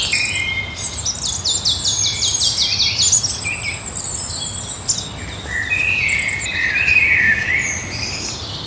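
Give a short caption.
Songbirds singing: several overlapping rapid trills and chirps, one after another, over a faint steady background.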